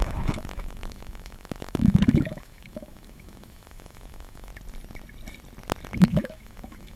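Muffled underwater water noise: gurgles and sloshes in four short bursts, the loudest about two seconds in, with a few faint clicks, heard by a camera under the water's surface.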